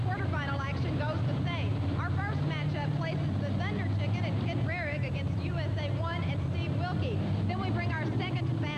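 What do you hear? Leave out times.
Steady low drone of monster truck engines running in the arena, under a woman speaking into a microphone.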